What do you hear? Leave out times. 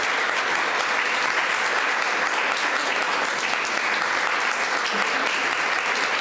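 A congregation applauding.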